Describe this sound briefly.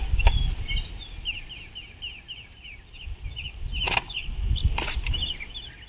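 Sharp knocks and taps on a plastic feeder tray.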